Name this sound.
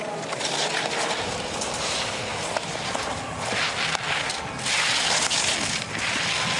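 skis on snow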